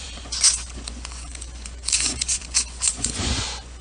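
A trading card being handled with a thin clear plastic penny sleeve: a few short crinkles of the plastic, then a longer soft sliding swish near the end as the card goes into the sleeve.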